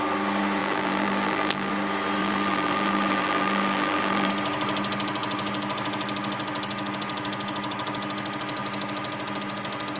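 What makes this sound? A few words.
lathe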